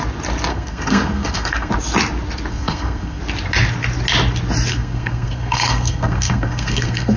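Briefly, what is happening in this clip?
Yorkshire terrier eating dry kibble from a plastic bowl: faint, irregular crunches and clicks of chewing.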